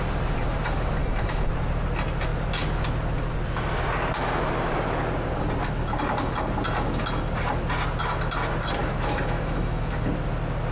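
Irregular metallic clicks and light taps from bolts, nuts and a steel traction-bar bracket being fitted by hand to the underside of a pickup's frame. The clicks come quicker and closer together in the middle.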